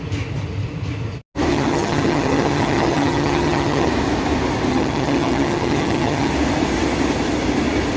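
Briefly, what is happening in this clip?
Passenger train rolling slowly along the rails, heard from an open coach door.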